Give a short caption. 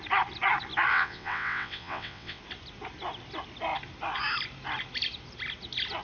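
Wild birds calling.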